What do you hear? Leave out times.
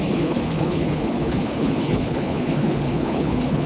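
Rail-mounted carpet-washing machine running, its motor and scrubbing brushes giving a steady mechanical drone as it works over a soapy rug.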